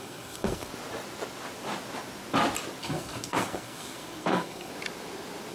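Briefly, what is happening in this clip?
A few scattered soft knocks and handling sounds in a quiet room, about five in all, as small household things such as a glass candle jar are moved and set down.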